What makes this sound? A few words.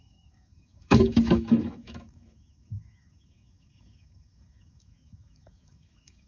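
bird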